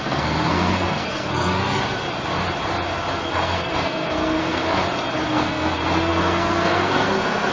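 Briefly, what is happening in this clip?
Road vehicle engine running steadily over road noise, its pitch slowly rising and falling.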